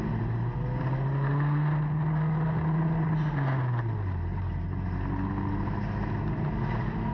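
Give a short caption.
Dirt-track race car engine heard from inside the cockpit, running steadily at low speed.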